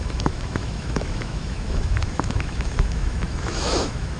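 Light rain: scattered drops ticking close by over a low rumble, with one short hiss about three and a half seconds in.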